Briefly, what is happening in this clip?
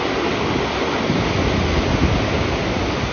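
Ocean surf breaking and washing in, with wind buffeting the microphone as a low rumble.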